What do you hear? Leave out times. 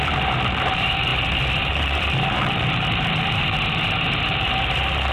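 Honda CBR1000RR inline-four engine running at low revs while rolling slowly, its pitch stepping up and down a few times with small throttle changes.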